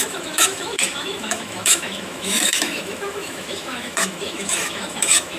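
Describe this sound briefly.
A utensil stirring and tossing pasta in a pan, with irregular clicks and knocks as it strikes the pan.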